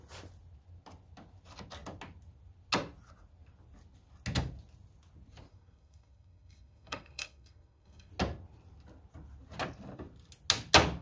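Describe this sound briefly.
Socket ratchet clicking and metal tools knocking against the truck's front end as 8 mm bolts are undone.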